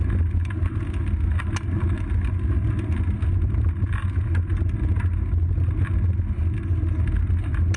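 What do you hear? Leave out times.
Steady low rumble of wind and road vibration picked up by a seat-post-mounted GoPro Hero 2 on a moving road bicycle, with scattered small rattling clicks.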